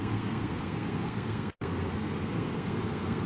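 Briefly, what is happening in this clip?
Steady mechanical drone of machinery running in a factory, a low hum under an even hiss.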